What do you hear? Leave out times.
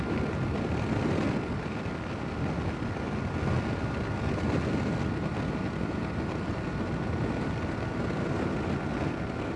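Yamaha R15 V3 motorcycle's 155 cc single-cylinder engine running as the bike is ridden.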